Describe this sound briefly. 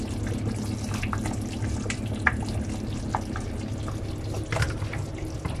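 Browned pork cubes dropped from a metal slotted skimmer into a pot of tomato sauce: scattered soft plops, drips and faint clicks of the skimmer, repeated many times over a steady low hum.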